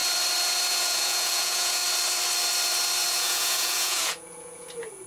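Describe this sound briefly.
Cordless drill running a sanding pad against a burl-and-resin knife handle that spins on the lathe, a steady power-sanding whirr.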